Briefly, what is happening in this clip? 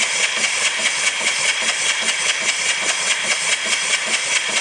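Small steam donkey hoist engine running, with a steady, even beat of exhaust chuffs over a constant hiss of escaping steam.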